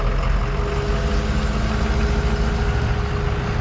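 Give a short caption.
2011 Ford F350 pickup's engine idling, a steady low drone with a constant hum.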